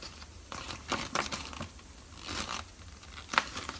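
Paper instruction booklet rustling and crinkling faintly as it is handled and unfolded, in a few short rustles.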